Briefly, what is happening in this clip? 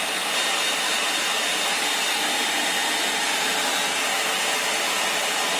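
Hand-held hair dryer switched on and running steadily: a constant rush of blown air with a thin high whine over it, drying a wet watercolour wash.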